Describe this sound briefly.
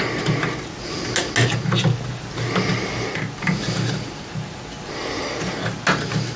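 Scattered clicks, taps and rubbing of 3D-printed plastic parts as a servo is pushed into its printed tilt bracket by hand.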